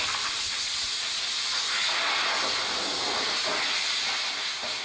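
Compressed-air blow gun hissing steadily as it blows dirt off the top of a tractor's diesel engine, easing off at the end.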